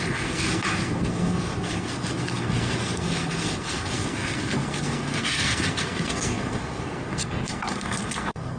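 Cloth rag rubbing as an oily motorcycle oil drain plug is wiped clean by hand, with a few light clicks.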